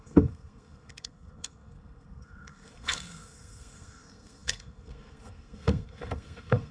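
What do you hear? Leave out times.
Scattered knocks and clicks of fishing tackle and kayak handling while a bass is fought and reeled in on a bent rod.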